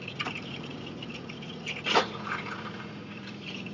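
Bathroom sink faucet running into the sink as the camper's water pump pushes pink RV antifreeze through the line, with the pump's steady hum underneath: the water lines being purged for winterizing. A single sharp knock about two seconds in.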